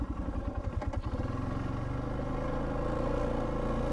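Polaris Sportsman 570 ATV's single-cylinder engine running while the machine is ridden along a dirt trail. Its note wavers about a second in, with a few light rattles, and then holds steady.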